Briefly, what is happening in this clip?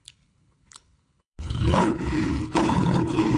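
A lion chewing and licking raw meat.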